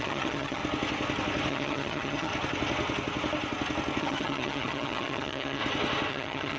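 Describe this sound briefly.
Engine-driven circular sawmill blade ripping a mindi log: a steady engine hum with a fast, even beat underneath.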